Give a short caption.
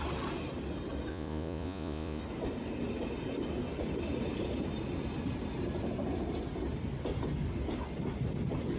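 Class 37 diesel locomotive.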